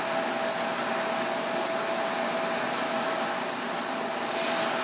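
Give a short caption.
Steady machine hum and hiss with a constant mid-pitched whine running unchanged throughout, room noise while nothing else happens.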